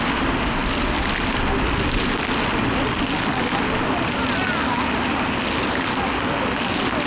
Skwer 1 Dywizji Pancernej WP, Warszawa, Pologne - Multimedialne Park Fontann (a)
Multimedialne Park Fontann (a), Warszawa
Warsaw, Poland, 17 August 2013, ~12:00